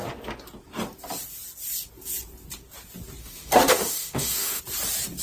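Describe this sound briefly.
A cloth towel rubbing and wiping against skin: an irregular scratchy rustle.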